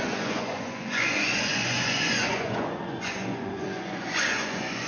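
Electric motor of a rear-wheel-drive radio-controlled drift car (D-Like Sound-Meister EVOL on a carbon chassis) whining in three bursts as the throttle is worked, its pitch rising and falling, over a steady hiss.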